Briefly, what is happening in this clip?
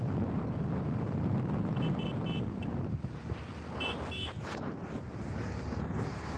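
Motorcycle running along a road with heavy wind rush on the microphone. Short horn beeps sound several times.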